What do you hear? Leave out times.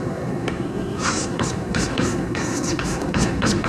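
Chalk writing on a chalkboard: a string of sharp taps as the chalk meets the board, mixed with short scratchy strokes as the letters are drawn.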